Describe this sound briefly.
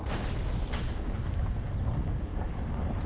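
Truck driving on a rough dirt road.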